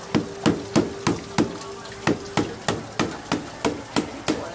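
A mallet striking the end of a wooden-handled oyster knife in quick, even knocks, about three a second with a short pause near two seconds in, driving the blade into a giant oyster's shell to pry it open.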